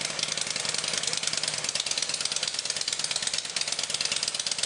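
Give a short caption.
Motorcycle engine idling steadily just after being started, with a rapid, even firing pulse.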